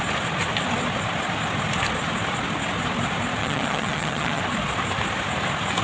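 Steady, even background hiss with a few faint light ticks.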